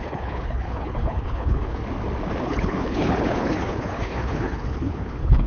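Sea waves washing against shoreline rocks, with wind rumbling on the microphone; a wave surges about three seconds in. A low thump comes near the end.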